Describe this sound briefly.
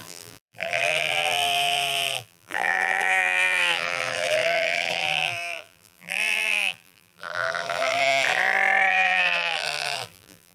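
Sheep bleating.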